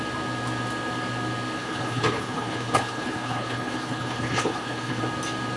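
A few short, sharp metallic clicks and taps from a screwdriver working the screws of a power supply's metal case during reassembly, over a steady electrical hum.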